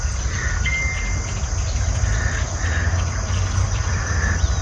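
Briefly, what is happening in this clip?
Crickets and other insects chirping steadily in soft repeating pulses over a constant low rumble.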